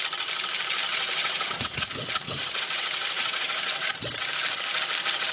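Farm Boy model engine, machined from bar stock, running under its own power: a fast, steady mechanical clatter with a heavier beat about two seconds in and again a little past four seconds.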